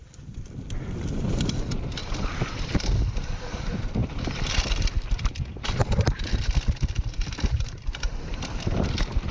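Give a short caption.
Mountain bike riding fast down a dirt and gravel trail: tyres rolling over dirt and loose stones and the bike's chain and parts rattling and knocking over the bumps, with wind buffeting the camera's microphone.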